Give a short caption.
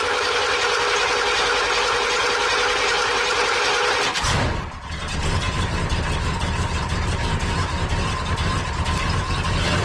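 Truck engine running, loud and steady.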